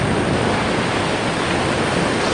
At the beach, sound of the waves
Zoom H2n MS +XY
Taitung County, Taiwan, 29 October 2014, 21:32